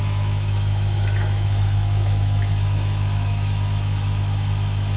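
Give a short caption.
Nylon cable tie machine running with a steady low hum.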